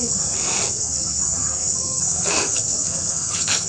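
A steady high-pitched chorus of insects, with three brief sounds close by: about a second in, midway through, and near the end.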